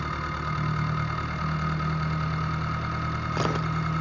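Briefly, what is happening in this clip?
Tractor engine running steadily, with a low rumble and a constant high whine over it.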